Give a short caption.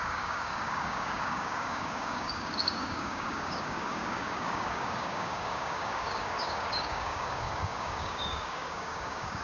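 Distant Class 08 diesel shunter with its English Electric six-cylinder engine, a low steady drone as it approaches along the line.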